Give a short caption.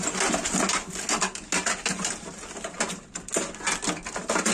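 Clicking and rattling of cables and plastic connectors being tugged loose inside a steel PC case, in an irregular string of small knocks.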